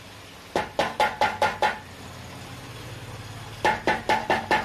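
Rapid metallic tapping, metal striking metal with a ringing note, about five strokes a second. A run of about six strokes comes about a second in, and another run starts near the end.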